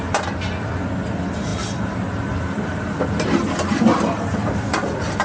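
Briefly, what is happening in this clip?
Butter chicken frying in an iron pan over a high gas flame.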